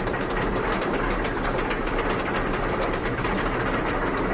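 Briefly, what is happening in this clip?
Wooden roller coaster train climbing a chain lift hill: a steady clanking rattle of the lift chain and anti-rollback clicking.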